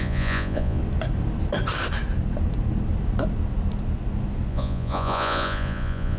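A man's sharp breaths and gasps, three of them, the longest near the end, with a few small clicks and knocks of handling, the sharpest about one and a half seconds in, over a low steady hum.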